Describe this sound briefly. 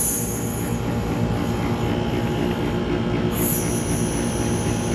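Refrigerant hissing as it rushes from the charging hose into an evacuated air-conditioning system, breaking the vacuum to weigh in the factory charge.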